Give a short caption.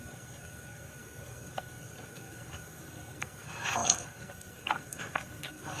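Mouth sounds of eating and drinking.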